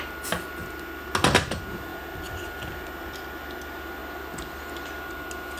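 A few light clicks and, about one and a half seconds in, a short clatter of knocks as a printed circuit board with soldered parts is handled and turned over on a silicone work mat, over a steady background hum.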